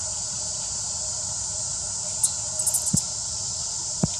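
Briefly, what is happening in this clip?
Outdoor forest-floor ambience: a steady high hiss.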